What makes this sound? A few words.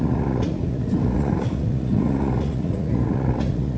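cat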